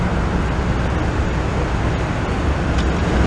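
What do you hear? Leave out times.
Steady city street traffic.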